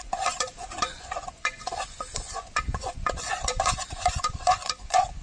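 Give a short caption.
Metal spoon stirring and scraping in a metal cooking pot: rapid, uneven ringing clinks, with short pauses.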